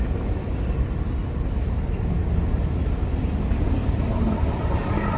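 Black Hawk helicopter flying overhead, its rotor and engines making a steady low rumble.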